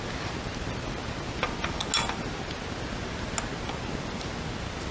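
A few light metallic clicks as a pilot bearing puller's steel fingers and frame are fitted against the crankshaft's pilot bearing, the sharpest about two seconds in.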